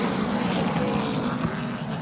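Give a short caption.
Super late model stock cars' V8 engines racing past in a pack, the pitch dropping as the nearest car goes by and the sound slowly fading.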